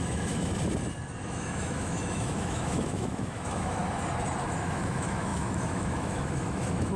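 Steady road and engine noise of a moving vehicle, heard from inside the cabin, with voices mixed in.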